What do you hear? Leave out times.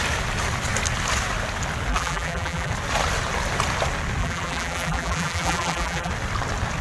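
Strong wind buffeting a phone microphone: a steady low rumble with a hiss over it, broken by a few soft crunches and one short thump.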